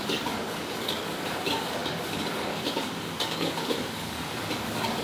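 Steady hiss of food-stall background noise, with frequent light clicks and clatter of utensils scattered through it.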